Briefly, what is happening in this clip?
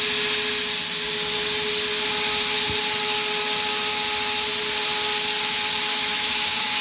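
CNC router spindle running steadily as a small end mill cuts aluminium plate.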